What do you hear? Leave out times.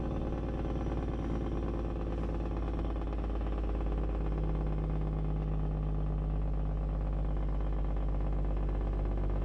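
Kenworth dump truck's diesel engine on the Jake brake (compression-release engine brake), held in one gear to slow the loaded truck down a long incline, heard from inside the cab.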